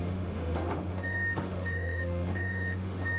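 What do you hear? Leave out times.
Komatsu PC210 excavator's diesel engine running steadily under working load, with a steady whine and occasional clanks of the working gear.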